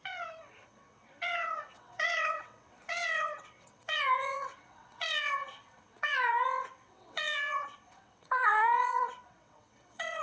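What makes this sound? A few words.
cat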